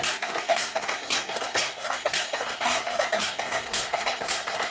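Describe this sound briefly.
Clunky old engine idling, with a fast, even clatter of mechanical ticks and knocks that holds steady throughout.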